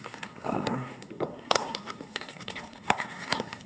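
Hands opening a small cardboard box and drawing out a clear plastic case, with rustling handling noise and a few sharp clicks and taps, the loudest near the middle.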